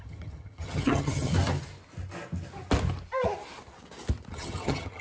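Cardboard shipping boxes being handled and opened: flaps pulled back, the cardboard rustling, with a few sharp knocks and thuds as the boxes are moved.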